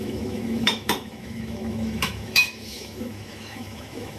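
Steel spoon stirring tomato fry in a metal kadai, clinking sharply against the pan four times: twice about a second in, and twice more between two and three seconds in.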